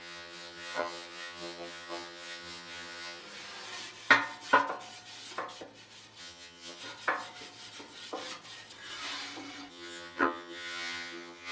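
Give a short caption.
Scraping and brushing of soot and ash inside the steel firebox of a homemade sawdust stove, with a handful of sharp knocks of the tool against the metal walls.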